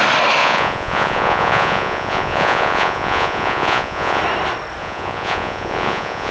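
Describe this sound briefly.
Lava fountaining at a Kilauea fissure: a loud, steady rushing noise of magma and gas jetting from the vent.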